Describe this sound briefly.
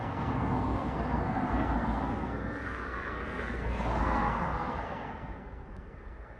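Cars driving past on the road, tyre and engine noise swelling and fading in two passes.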